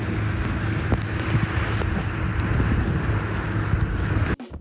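Speedboat's outboard motor running at speed, a steady low drone under wind buffeting the microphone and the rush of water from the wake. It cuts off abruptly near the end.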